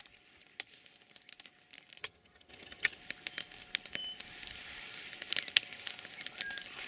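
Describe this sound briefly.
Crackling and hissing of a smoky brush fire.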